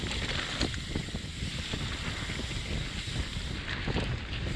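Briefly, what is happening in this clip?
Wind rushing over the camera microphone at speed on a mountain-bike descent, with a heavy low rumble and scattered knocks and rattles throughout.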